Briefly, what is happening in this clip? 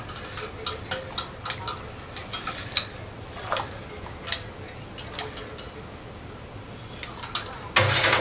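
Curds in whey being stirred by hand with a long stirring stick in a steel stockpot: liquid sloshing, with scattered light clicks and knocks of the stick against the pot.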